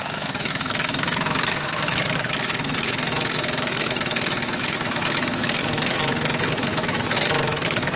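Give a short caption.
Several racing garden tractors' small engines running together.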